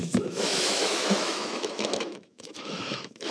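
A man blowing hard into a rubber balloon to inflate it close to bursting: one long forceful blow lasting about two seconds, then a pause and shorter breaths.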